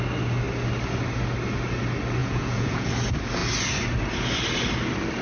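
Steady low hum of room noise in a darkened nursery. About halfway in there are two soft bumps and a brief rustle.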